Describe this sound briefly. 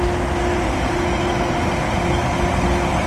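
Train of yellow engineering wagons rolling past.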